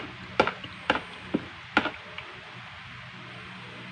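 Metal spoon clinking against the side of a bowl while stirring a liquid soy-sauce marinade: about five sharp clicks roughly half a second apart, stopping a little after one and a half seconds in, with two faint ticks near the end.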